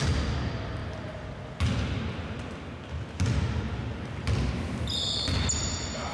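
A basketball being dribbled up an indoor court: about five bounces, each a second or more apart, echoing in the large hall. Brief high squeaks come near the end.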